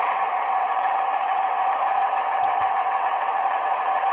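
An ESU V4.0 sound decoder in a Piko H0 model of a class 612 Regio-Swinger diesel railcar plays a diesel engine running steadily through the model's small loudspeaker, with no deep bass.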